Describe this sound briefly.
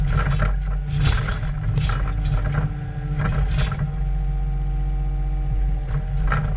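New Holland mini excavator's diesel engine running steadily while its bucket digs into a bank of soil and stones, with bursts of scraping and clattering as the steel bucket tears through the stony ground.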